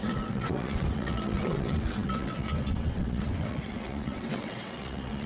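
Steady machine hum with a low rumble, broken by a few sharp knocks and crinkles from plastic-wrapped dishwash bars being handled and stacked.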